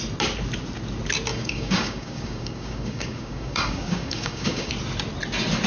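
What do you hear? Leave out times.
A person eating: chewing.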